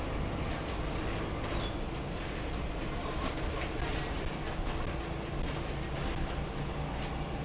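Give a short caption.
Interior of a Scania L94UB city bus on the move: a steady diesel engine drone with constant small rattles and clicks from the body and fittings.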